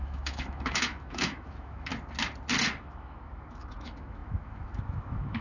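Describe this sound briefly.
A thin aluminium roofing sheet being cut by hand: a run of irregular sharp clicks.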